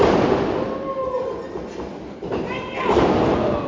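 Wrestlers' bodies hitting the boards of a wrestling ring, a loud thud right at the start and another about three seconds in, each ringing out in a large hall, with voices shouting in between.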